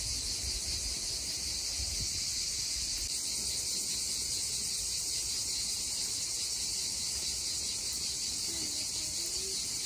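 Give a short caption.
Steady, high-pitched chorus of insects chirring without a break.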